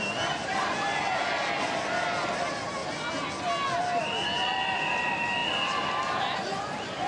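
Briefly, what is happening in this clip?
Large crowd of spectators at a swimming stadium calling out and chattering, many voices overlapping.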